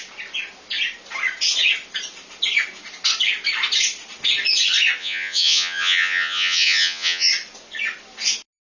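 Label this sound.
cockatiel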